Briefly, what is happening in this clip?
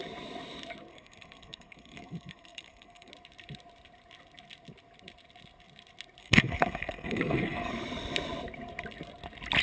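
Underwater sound heard through a camera housing: water rushing and gurgling in several irregular swells, with quieter stretches between.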